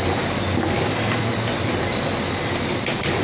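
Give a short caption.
Computer mouse clicking.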